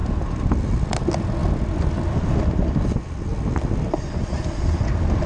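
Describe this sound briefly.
Wind rushing over the microphone of a camera on a moving road bike: a steady low rumble, with a few sharp ticks and rattles.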